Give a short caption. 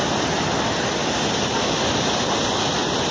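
Canal water rushing and churning in whitewater as it pours past a bridge's stepped stone piers.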